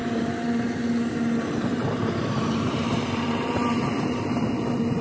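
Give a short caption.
Zero-turn riding lawn mower's engine running steadily while mowing, its sound shifting slowly as the mower moves across the yard.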